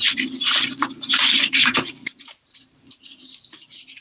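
Folded paper strips rustling and crinkling as they are handled and pulled out into an accordion, in several short rustles that stop about two seconds in.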